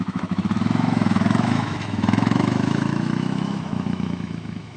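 Honda sport ATV engine revving up and down as the quad pulls away, its sound fading near the end as it rides off.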